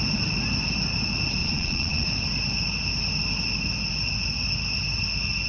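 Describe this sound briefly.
Steady high-pitched insect chorus, a continuous ringing drone over a low background rumble.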